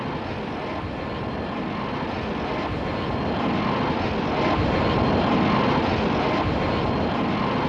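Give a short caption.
Jet noise of an approaching twin-engine Airbus A220-300, its Pratt & Whitney PW1500G geared turbofans giving a steady rushing sound with a faint whine. It grows gradually louder as the aircraft nears.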